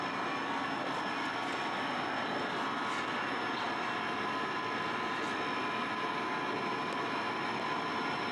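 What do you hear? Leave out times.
Onboard sound system of an O-scale three-rail model locomotive sitting idle.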